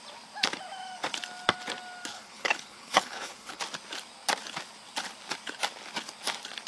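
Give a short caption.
Hand hoes chopping into the soil to cut out weeds.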